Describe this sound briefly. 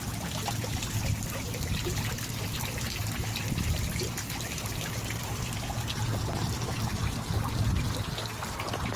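Water dripping and trickling from the rims of a tiered rock-studded stone fountain into its pool: a steady patter of many small drops.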